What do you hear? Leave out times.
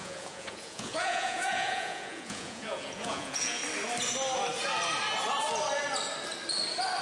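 Live basketball game in an echoing gymnasium: spectators and players calling out over one another, with the ball bouncing on the hardwood court.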